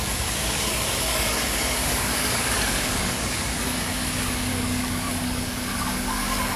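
Car engines running at low speed on a street, a steady low engine hum over a background rumble.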